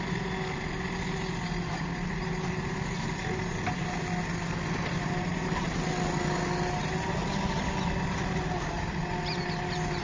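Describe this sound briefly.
JCB 3DX backhoe loader's diesel engine running steadily while the backhoe digs.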